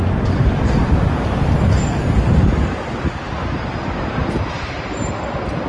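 City traffic ambience: a low rumble of passing vehicles, heaviest for the first three seconds, then easing to a steadier, quieter hum.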